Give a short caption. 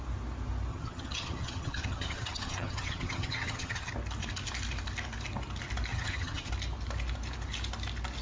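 A raccoon chewing and smacking on soft fruit: faint wet clicks and smacks in irregular runs, over a low steady hum.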